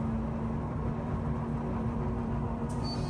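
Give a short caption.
Diesel locomotive engine (200DS No.400) running steadily, heard from inside its cab as it moves along the track.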